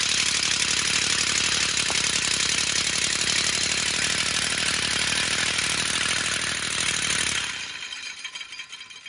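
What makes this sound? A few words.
air engine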